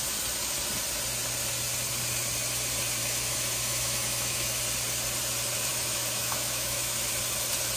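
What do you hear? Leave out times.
Steady sizzle and hiss as hot stock and roasted vegetables are poured from a frying pan through a metal mesh strainer into a saucepan.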